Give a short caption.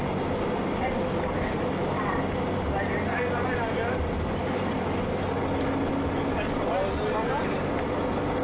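Interior of a 2015 Nova Bus LFS city bus under way: steady drone of the drivetrain and road noise, with a constant whine running through it.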